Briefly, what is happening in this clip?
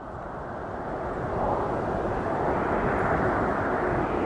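Jet engines of Blue Angels F/A-18 Hornets on landing approach with gear down.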